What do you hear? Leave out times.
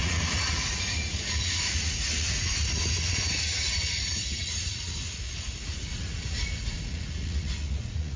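Freight cars rolling past: a steady low rumble of steel wheels on rail with a high hiss and some wheel squeal on the curve.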